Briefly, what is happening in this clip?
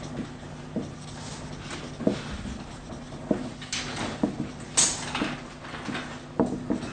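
Marker writing on a whiteboard: an irregular run of short strokes and taps as a line of words is written, over a steady low electrical hum.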